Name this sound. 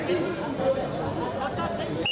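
whistle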